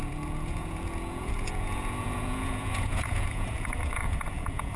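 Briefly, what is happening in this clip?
Subaru Impreza GT's flat-four engine heard from inside the cabin of the rally car at speed, a heavy low rumble with the engine note rising and falling as it revs through the gears. Tyre and road noise run under it, with scattered sharp knocks from the car on the rough gravel.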